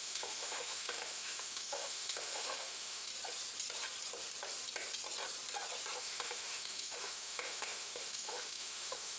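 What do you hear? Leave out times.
Onions, potatoes and tomato frying in hot oil in a pressure cooker pot, sizzling steadily.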